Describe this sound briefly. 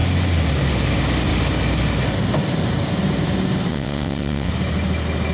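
A 1999 Nova Bus RTS transit bus's Cummins ISC diesel engine running, heard from the rear of the passenger cabin.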